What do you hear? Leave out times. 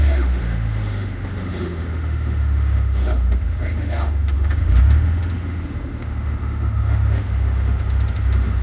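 1943 Willys MB jeep's engine running at low revs as it crawls over rock, the revs swelling and easing as the driver works the throttle.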